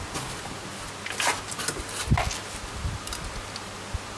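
Small clicks and taps of pliers and jewellery wire being handled on a work surface, with one louder knock about two seconds in.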